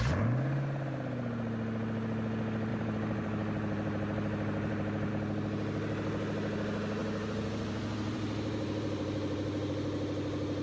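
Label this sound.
car engine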